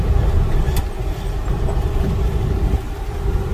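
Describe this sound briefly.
Steady low rumble of a vehicle's engine and tyres, heard from inside the cab while it drives over a dirt lot.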